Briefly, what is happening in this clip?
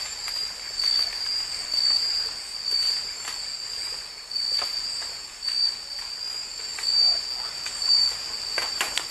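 Night insects chirring in a steady high-pitched drone.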